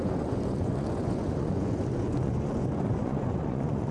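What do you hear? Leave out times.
RV-6's four-cylinder Lycoming IO-320 engine and propeller running steadily as the light airplane taxis.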